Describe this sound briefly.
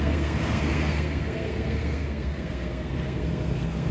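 An engine running steadily nearby: a continuous low rumble with a steady hum.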